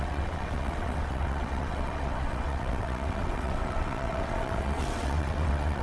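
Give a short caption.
A train approaching from a distance: a steady low rumble.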